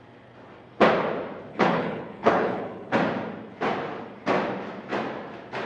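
Heavy trash bags full of clay slammed again and again onto a hard floor: a steady run of about eight dull thuds, one every two-thirds of a second, starting about half a second in, each ringing out briefly in the bare room.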